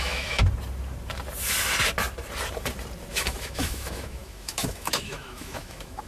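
Bedding being handled on a camper's over-cab bunk: fabric and a sleeping bag rustling, with a sharp knock about half a second in and scattered light knocks and clicks against the bed panels. A low hum underneath stops a little past three and a half seconds in.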